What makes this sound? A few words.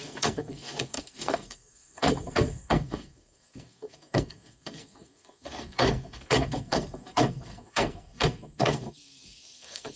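knocking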